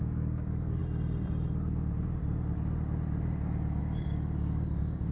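Suzuki Hayabusa's inline-four engine running at a steady low speed under the rider, a constant low rumble while riding through traffic.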